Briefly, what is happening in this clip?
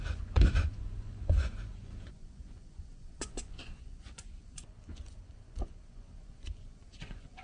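Wooden spatula scraping and pressing steamed kabocha pumpkin through a fine mesh sieve, in short scrapes and clicks.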